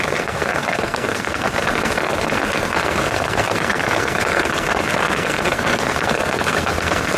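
Rain pattering: a dense, irregular patter of many light drops.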